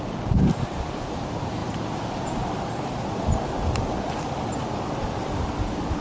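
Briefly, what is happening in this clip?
Outdoor wind noise: a steady hiss with a few low thumps on the microphone.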